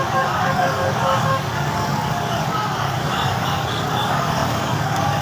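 Many motorcycle engines running at low speed in slow traffic, under the many voices of a large crowd on the street.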